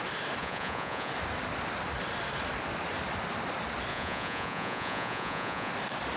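Steady rushing of a mountain stream flowing over rocks, an even, unbroken wash of water noise.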